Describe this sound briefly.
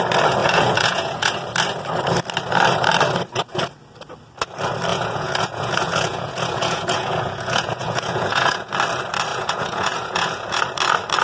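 Scroll saw blade reciprocating through a poplar lighthouse blank, cutting a window opening in a compound cut: a fast, steady rasp, broken by a few brief pauses.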